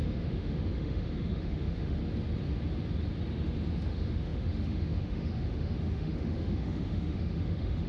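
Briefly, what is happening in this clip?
Steady cabin noise inside an Airbus A320-family jet airliner on descent: jet engines and airflow as an even, deep rumble, with a faint steady tone above it for much of the time.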